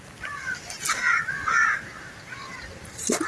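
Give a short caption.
Crows cawing: about half a dozen short, harsh calls in irregular bursts, with a few sharp clicks between them.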